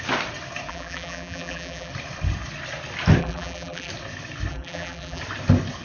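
Water running from a kitchen tap at the sink, a steady splashing hiss, with a few dull knocks about two and a half, three and five and a half seconds in.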